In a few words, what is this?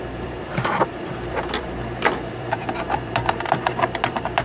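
handling noise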